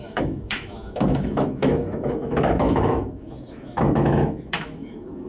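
Pool cue striking the cue ball and billiard balls clacking together and knocking against the table's rails: a string of sharp knocks over about five seconds.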